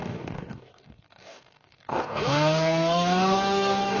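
Rough rumble that fades to near silence about a second in; about two seconds in, the Bix3's electric motor and propeller spin up, rising quickly in pitch and then holding a steady hum.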